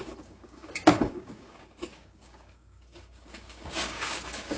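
Knife slitting the packing tape on a cardboard box, with two sharp cracks of tape giving way near the start and about a second in, then cardboard flaps rustling as the box is pulled open near the end.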